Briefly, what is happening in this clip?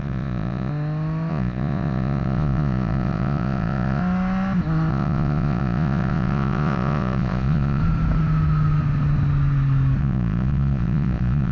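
2024 Triumph Street Triple RS's 765 cc inline-three engine running through a Zard titanium slip-on exhaust, accelerating through the gears.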